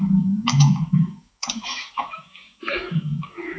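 Computer keyboard keys clicking in short, irregular runs of keystrokes as someone types.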